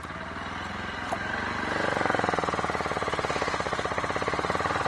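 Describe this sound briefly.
Motorcycle engine running with a rapid, even pulsing beat.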